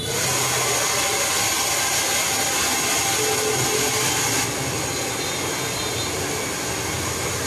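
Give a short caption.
Handheld hair dryer blowing on a customer's hair.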